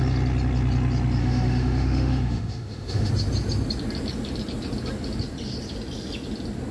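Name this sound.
diesel engine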